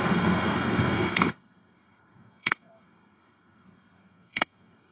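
Three sharp computer-mouse clicks, about a second or two apart. A steady background hiss cuts off suddenly about one and a half seconds in, just as the first click sounds.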